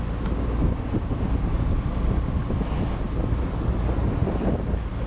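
Wind buffeting the microphone over the rush of waves along the hull of a sailboat under sail in choppy open water; a loud, steady low rumble.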